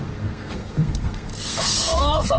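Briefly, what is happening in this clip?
Fishing reel drag buzzing briefly as a fish strips line, over the low rumble of the boat and wind.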